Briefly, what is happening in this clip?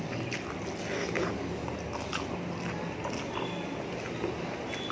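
Close-up mouth sounds of someone eating rice and mutton curry by hand.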